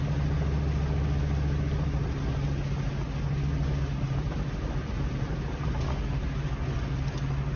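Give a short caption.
2002 Ford Mustang GT's 4.6-litre V8 running with no muffler, heard from inside the cabin while cruising.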